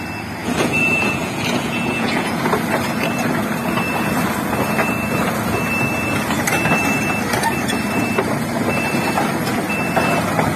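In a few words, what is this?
excavator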